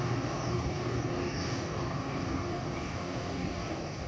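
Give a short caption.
A Metra bilevel commuter train passing, its diesel locomotive's low engine hum and the rattle of the cars fading as the train pulls away.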